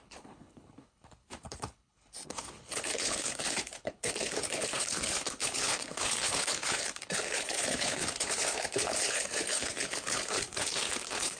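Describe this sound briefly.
Paper rustling as a model kit's instruction manual is opened and its pages turned.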